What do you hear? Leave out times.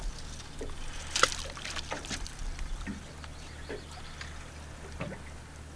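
Boat engine idling as a steady low hum.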